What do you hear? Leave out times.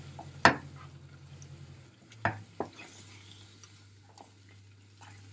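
Wooden spoon stirring thick pumpkin halva in a nonstick pan, with a faint sizzle as syrup is poured into the hot toasted flour and butter. There are a few sharp knocks of the spoon against the pan.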